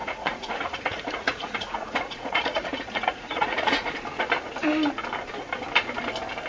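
Hamster moving in a plastic exercise wheel, giving an irregular clatter of light plastic clicks and rattles that stops abruptly near the end.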